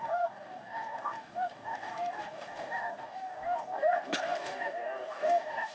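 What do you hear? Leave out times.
Snow geese calling: many short, overlapping high honks that go on without a break.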